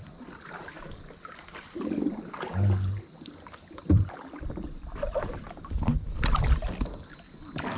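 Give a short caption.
Kayak being paddled: paddle strokes dipping and splashing in the water.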